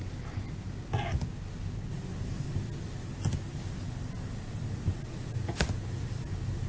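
A few sharp, isolated clicks from a computer keyboard and mouse, a second or two apart, as single characters of code are corrected, over a low steady hum.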